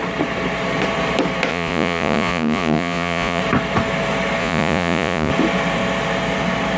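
Chicken wings in dry breading shaken in a lidded plastic breader shaker bowl, knocking and rattling for about three seconds, then a few single knocks as the bowl's lid is handled. A steady appliance hum, the air fryer running, sits underneath throughout.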